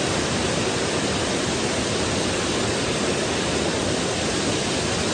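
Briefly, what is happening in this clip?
Water cascading steadily from spa neck-shower spouts and splashing into a bubbling whirlpool pool, a constant rush of falling water.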